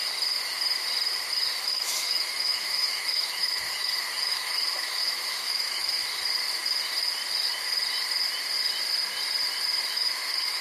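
Night chorus of crickets chirping steadily and rapidly, with one brief high tick about one and a half seconds in.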